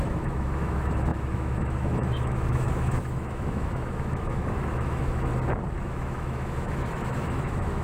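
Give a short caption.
Engine and road noise inside a moving bus: a steady, loud drone with a low engine hum.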